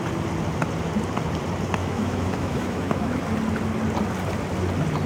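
Steady rush of a flowing river, with water splashing and sloshing as wet laundry is swished and rinsed by hand at the bank, and a few sharp light taps scattered through. A faint low drone runs underneath.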